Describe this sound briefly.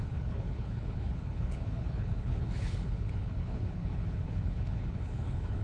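Steady low rumble of a car driving on the road, heard from inside the cabin.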